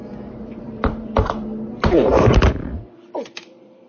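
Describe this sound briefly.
Close handling noise from a hand gripping and moving the recording phone: a string of thumps, knocks and rubbing.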